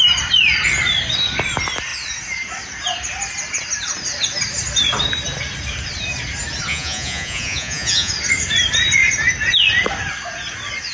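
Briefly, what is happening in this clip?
Dawn chorus of many birds chirping and trilling without pause.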